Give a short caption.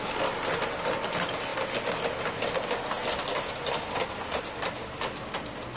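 Small motorized toys in a Christmas village display whirring and clicking, a rapid, irregular clatter over a faint steady whine.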